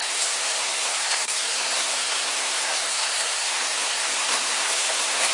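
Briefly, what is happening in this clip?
Steady rain falling: an even hiss of many drops that holds level throughout.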